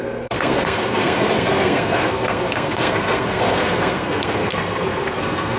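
A stick-welding arc crackles briefly over a steady electric hum, and the sound cuts off less than half a second in. Then steel parts and pliers clink sharply several times on a concrete floor over a steady noisy background.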